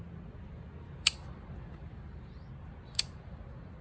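Pruning scissors snipping small branches off a bonsai tree: two sharp snips, about a second in and again about two seconds later, over a low steady background hum.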